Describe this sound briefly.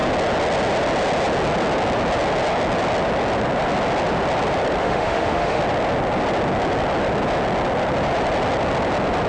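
Wind rushing hard over the microphone of a motorcycle moving at road speed, with no distinct engine note standing out.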